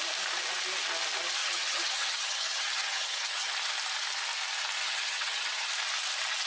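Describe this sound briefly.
Shredded cabbage and Chinese cabbage sizzling steadily in a hot pan as they are stir-fried with a wooden spatula.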